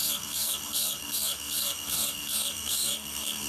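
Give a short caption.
CNC router spindle whining steadily as an end mill cuts a slot on a trochoidal toolpath.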